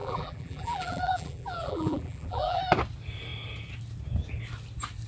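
Puppies yipping and whining while they play, tussling over a toy: several short cries that bend up and down in pitch, mostly in the first three seconds.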